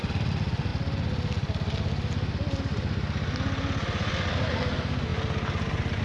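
A vehicle engine running steadily, a fast, even throb with no change in speed.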